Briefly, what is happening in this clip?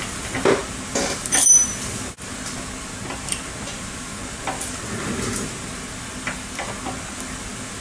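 Metal parts of a Lindova XT810/XT912 tool being handled and assembled: irregular clicks and clinks of metal on metal as the parts are fitted, turned and worked in a bench vise.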